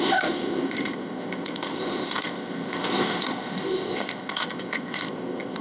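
Hand ratchet clicking in short, irregular strokes as the intake plenum bolts on a VQ35DE V6 are tightened, with small metallic taps of the tool against the bolts and manifold.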